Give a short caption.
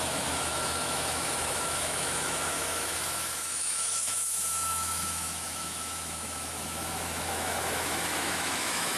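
A diesel multiple-unit train made of Class 150 and Class 153 units, with underfloor Cummins diesel engines, running under power as it pulls away from the platform.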